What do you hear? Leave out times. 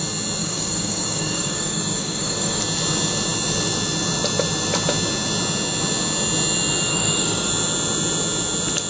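Ultrasonic cleaning bath running with a small water-circulation pump: a steady hiss carrying several high, thin whining tones over a low hum.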